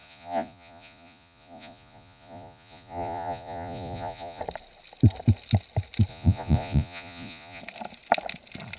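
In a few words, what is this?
water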